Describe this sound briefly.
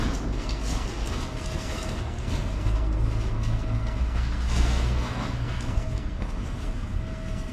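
Rummaging through rubbish in a wheelie bin: scattered rustles and knocks over a steady low mechanical hum with a faint high whine.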